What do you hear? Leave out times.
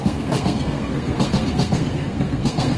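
Blue-and-cream striped JR electric commuter train rolling past a platform: a steady low rumble.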